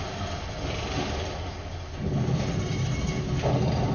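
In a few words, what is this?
movie soundtrack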